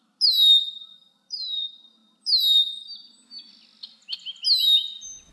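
Red-winged blackbird calling: a series of sharp whistles, each falling in pitch, about one a second, with a short buzzy rattle near the end.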